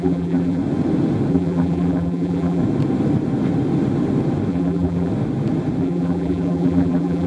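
Steady low rush of cabin noise inside a Boeing 777-300ER in flight: its GE90-115B turbofan engines and the airflow over the fuselage, with a faint steady hum riding on top.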